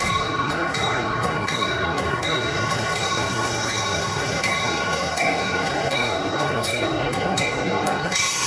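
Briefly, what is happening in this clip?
EMD DDM45 diesel-electric locomotive with a 20-cylinder 645 diesel engine, running close by with a steady, loud engine drone.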